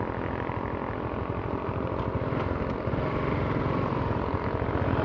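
Honda scooter's small single-cylinder engine running steadily, growing a little louder in the second half.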